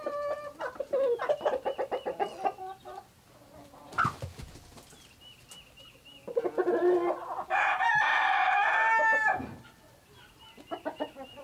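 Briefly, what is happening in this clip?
Roosters crowing several times, each crow a loud drawn-out call, with hens clucking steadily between the crows.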